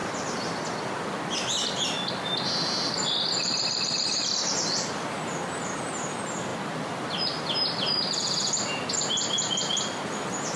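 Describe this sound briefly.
A bird singing.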